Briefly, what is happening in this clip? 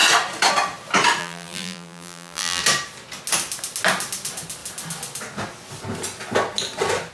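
Kitchen clatter of dishes, pans and utensils being handled: a string of separate clinks and knocks.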